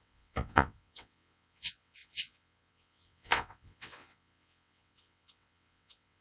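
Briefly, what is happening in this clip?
Scissors snipping satin ribbon in a series of short, sharp cuts, some in quick pairs, with faint ribbon rustling in between.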